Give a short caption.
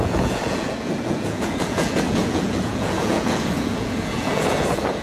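Double-stack intermodal container train passing close by: the wheels of the well cars rumble steadily over the rails with scattered clicks, loud throughout.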